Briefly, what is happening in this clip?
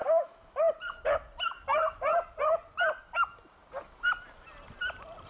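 A pack of beagles baying and barking while running a rabbit.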